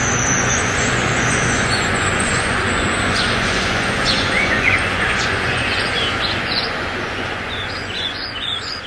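Outdoor ambience: a steady rush of background noise with birds chirping here and there, fading out near the end.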